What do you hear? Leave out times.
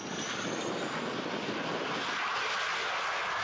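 Panavia Tornado jet's twin RB199 engines at high power on the runway. A high turbine whine dips and rises.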